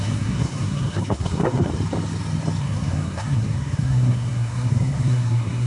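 Six-wheeled Ural military truck's engine running at low revs as it crawls over a sandy crest, its pitch dipping about halfway through and rising again near the end.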